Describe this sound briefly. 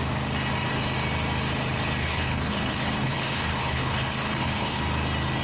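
Portable bandsaw mill's 23 HP Briggs & Stratton engine running steadily under load as the band blade cuts through a log, with a hiss over the low engine note.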